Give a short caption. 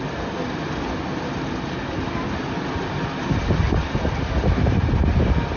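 Passenger carriage of a steam-hauled train rolling slowly along the track: a steady low rumble.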